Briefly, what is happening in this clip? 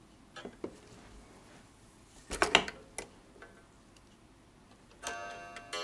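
Light clicks and knocks of metal clock parts being handled as the pendulum is unhooked from an Ansonia kitchen clock movement.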